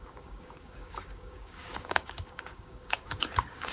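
Fingers handling and pressing paper butterfly cut-outs onto a journal page: faint paper rustling with scattered light taps, which come quicker near the end.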